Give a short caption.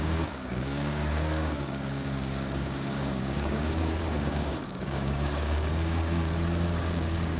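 Four-wheeler (ATV) engine running while riding.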